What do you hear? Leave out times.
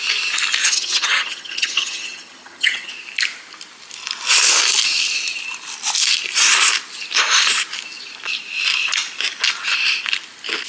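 Close-up chewing and crunching of a mouthful of bún bò nam bộ noodle salad: raw lettuce, herbs, carrot and rice noodles. It comes in many crisp, irregular crunches.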